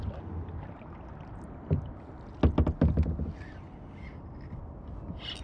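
Knocks and bumps of gear being handled in a kayak, with a cluster of them about two and a half seconds in.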